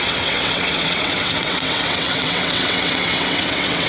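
Stick (shielded metal arc) welding with a 7018 electrode: the arc crackling and sizzling steadily as the capping pass is laid on a pipe joint, with a steady low hum underneath.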